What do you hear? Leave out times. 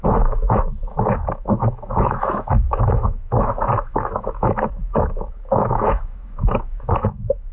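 Choppy water slapping and splashing against the nose of a stand-up paddleboard, close to a board-mounted camera.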